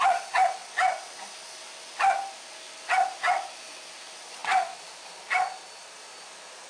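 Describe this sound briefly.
West Highland White Terrier barking at a vacuum cleaner: about thirty sharp, high-pitched yaps in quick twos and threes with short pauses between. The vacuum cleaner runs steadily underneath.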